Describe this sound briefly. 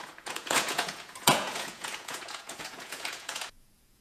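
Plastic parts bag crinkling and rustling as it is handled.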